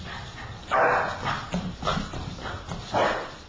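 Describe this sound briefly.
Boston terrier giving a string of short barks and yips.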